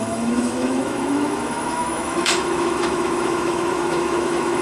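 Supermax 13x38 gap-bed lathe, its three-phase motor fed by a VFD, speeding up with a rising whine. A sharp click comes about two and a half seconds in, and after it the lathe runs on at a steady pitch.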